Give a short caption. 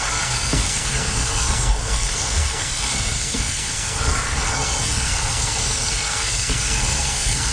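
Water from a garden hose running into a motorhome's waste water tank through its floor opening: a steady rush of water with a few light knocks.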